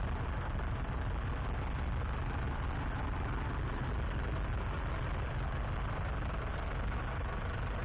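1977 Massey Ferguson 575's 3.9-litre four-cylinder diesel engine idling steadily.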